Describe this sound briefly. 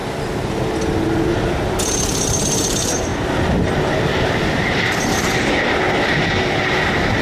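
Jet engines of an Airbus A220 rolling along the airfield.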